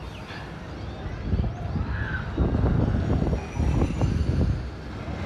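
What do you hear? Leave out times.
Wind buffeting the phone's microphone: a steady low rumble.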